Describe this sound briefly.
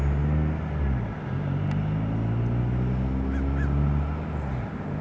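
Sikorsky S-92A helicopter's turbine engines running through startup, a steady drone with a thin whine, while its rotors turn.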